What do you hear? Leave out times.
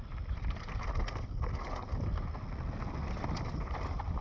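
Mountain bike descending a dry, rocky dirt trail at speed: wind buffeting the microphone, tyres crunching over dirt and stones, and the bike knocking and rattling over bumps.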